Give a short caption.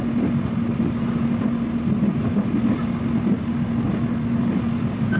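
Cabin noise of the Soekarno-Hatta airport rail link's electric train running at speed: a steady low rumble with a constant hum, and scattered small knocks from the running gear.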